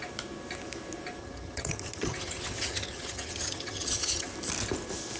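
Handling noise of a shoulder strap being fastened onto a soft polyurethane bag: rustling of the bag and a scatter of small clicks from the strap's clips, busier from about two seconds in.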